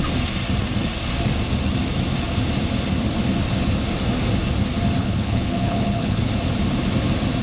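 Cessna 172's engine and propeller running with a steady, loud drone, heard from inside the cockpit as the aircraft rolls along the runway.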